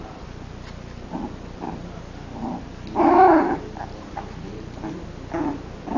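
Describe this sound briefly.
Three-week-old dachshund puppies growling at each other as they wrestle in play, in a string of short bursts.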